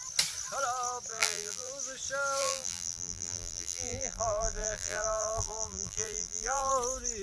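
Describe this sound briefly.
Crickets chirping steadily.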